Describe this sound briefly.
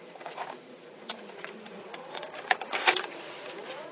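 Peugeot 1.6 HDi four-cylinder turbodiesel.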